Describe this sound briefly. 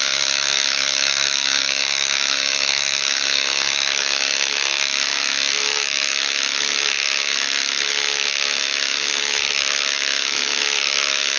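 Ryobi HP 3/8-inch cordless impact wrench hammering steadily without a break as it drives a long lag screw into a wooden stump.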